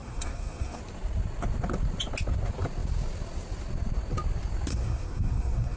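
Scattered light clicks and scrapes of a screwdriver and hands working screws and spacers on the plastic back panel of an LED TV, over a low rumble. A cluster of clicks comes about halfway through.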